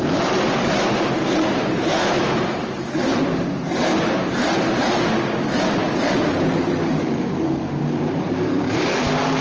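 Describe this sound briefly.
Monster truck's supercharged V8 revving hard in repeated bursts.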